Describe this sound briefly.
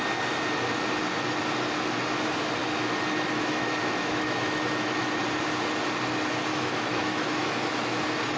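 STEP 100 escalator step-cleaning machine switching on.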